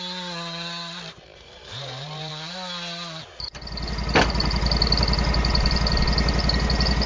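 Stihl chainsaw running at high revs, easing off for a moment about a second in and then revving back up. About three and a half seconds in it gives way to a louder, steady engine with a low pulsing beat: the portable band sawmill's engine running.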